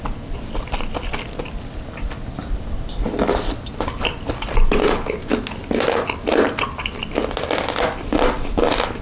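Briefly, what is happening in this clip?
Close-miked chewing of spicy braised kimchi and pork belly with rice: wet smacking and crunching mouth sounds. A few louder breathy bursts break in.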